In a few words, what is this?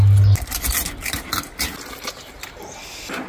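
knife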